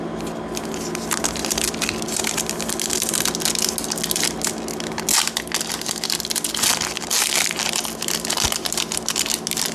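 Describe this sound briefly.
A Pokémon booster pack's foil wrapper being torn open and crinkled by hand.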